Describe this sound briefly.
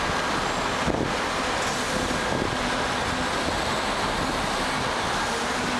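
Steady running noise of a Hong Kong double-decker tram on a busy city street, heard from on board, mixed with road traffic.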